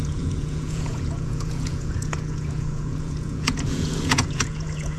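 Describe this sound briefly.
A steady low hum from a small motor, with a few short light clicks and knocks scattered through it.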